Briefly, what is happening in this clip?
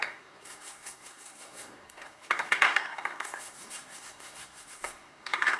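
A squeezed lemon half rubbed back and forth over a roasted corn cob, spreading softened butter over the kernels: quick, rhythmic rubbing strokes.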